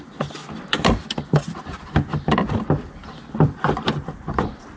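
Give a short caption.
Irregular clicks, knocks and plastic rattles as a car's plastic engine cover is handled by hand and worked loose to reach the engine air filter.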